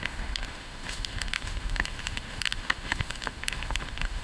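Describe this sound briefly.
Raindrops striking the camera.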